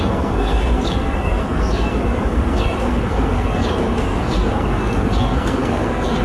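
Steady low background rumble with a short, high chirp repeating about once a second.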